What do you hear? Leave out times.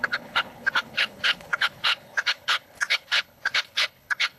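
Red-legged partridge calling.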